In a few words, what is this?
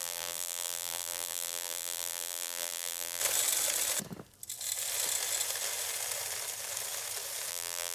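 bird seed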